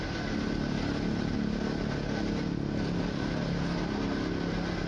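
Small motorcycle engine idling steadily, with a faint steady high whine alongside.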